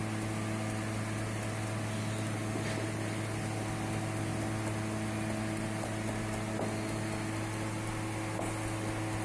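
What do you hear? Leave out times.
Steady low hum of running bakery machinery.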